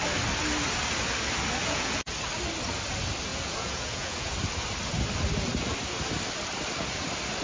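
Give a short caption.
Heavy rain falling on a lake's surface, a steady hiss.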